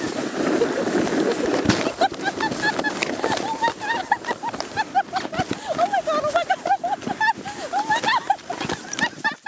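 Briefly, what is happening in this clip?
People laughing and squealing during a fast sled ride down a snowy hill.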